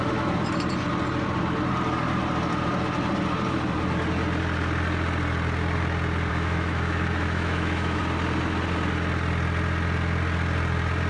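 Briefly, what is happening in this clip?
Al-Ghazi tractor's diesel engine running steadily under load, pulling a cultivator through rain-wet soil.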